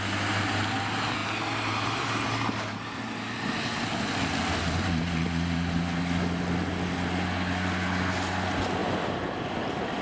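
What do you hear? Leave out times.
Fire engine's two-tone siren.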